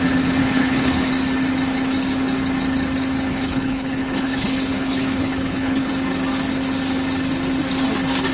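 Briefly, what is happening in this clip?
Scania K230UB bus's rear-mounted five-cylinder diesel engine running with a steady drone, heard from inside the passenger saloon.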